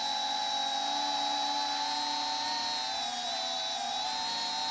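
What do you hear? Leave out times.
Holybro Kopis 3-inch cinewhoop's brushless motors and ducted propellers whining in flight.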